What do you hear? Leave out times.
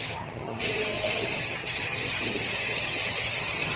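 Aerosol spray can of clear coat paint hissing steadily as it sprays.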